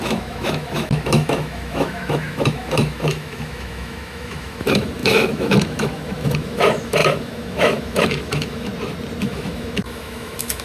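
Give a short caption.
Socket ratchet wrench tightening the flange bolts on a metal electric-motor housing: runs of ratchet clicks and metal-on-metal knocks in two spells.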